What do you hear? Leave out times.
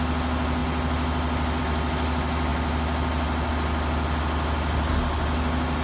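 Mack MR garbage truck's diesel engine running steadily while the Leach rear loader's cable winch hoists a steel dumpster up to tip it into the hopper.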